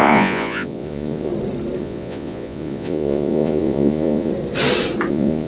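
A raised voice with swooping pitch that cuts off abruptly about half a second in, followed by a quiet low background murmur with a short hiss about four and a half seconds in.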